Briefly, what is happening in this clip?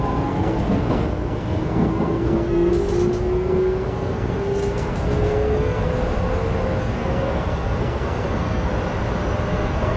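Keikyu New 1000 series train's Toyo IGBT-VVVF inverter and traction motors as the train pulls away: several tones whine up in pitch together as it accelerates, over a steady rumble of wheels on rail.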